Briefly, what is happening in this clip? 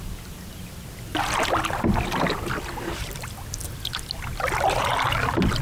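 An Old Town canoe being launched from the shore.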